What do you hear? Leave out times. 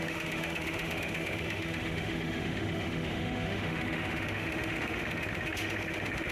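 Automatic four-lane facial tissue making machine running: a steady hum with a rapid, even mechanical clatter.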